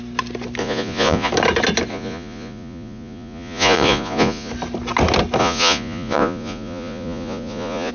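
Jars, cans and plastic containers being handled and shifted on refrigerator shelves: bursts of clicks, knocks and clatter, the sharpest single knock near six seconds in. A steady low hum runs underneath.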